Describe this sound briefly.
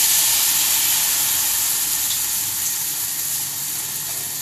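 Potato pancake batter going into hot oil in a frying pan.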